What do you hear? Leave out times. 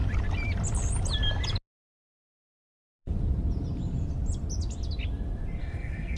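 Wild birds chirping and calling, many short chirps over a low, steady outdoor background noise.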